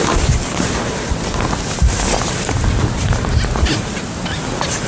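Snow crunching and scraping as a snow shovel is pushed through deep fresh snow and boots tread in it: soft, irregular crunches with a low rumble underneath.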